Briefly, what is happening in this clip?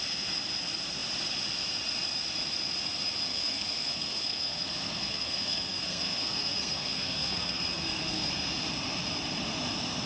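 Panavia Tornado's twin RB199 turbofans running at taxi power as the jet rolls slowly past: a steady high-pitched whine over a broad rushing jet noise.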